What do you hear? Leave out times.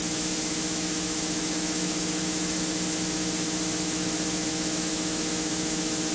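Steady electrical hum and hiss from VCR playback with no recorded signal: a buzz of several steady tones under a high hiss.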